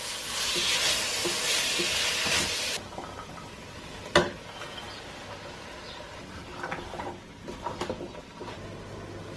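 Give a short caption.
Bacon frying in a stainless steel pot.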